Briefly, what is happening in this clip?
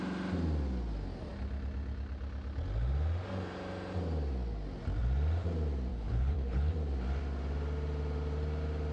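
Cat 277B's diesel engine running steadily, its speed changed by hand at the injection pump's lever.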